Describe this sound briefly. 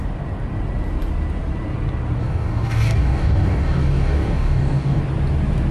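Small metal and plastic parts clinking and rattling as steel rods, nuts and plastic spacers are handled and set down on a tiled floor, with irregular scattered clicks over a steady low rumble.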